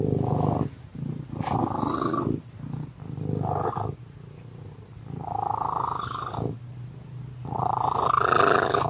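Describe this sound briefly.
Hairless Sphynx cat purring as it is stroked.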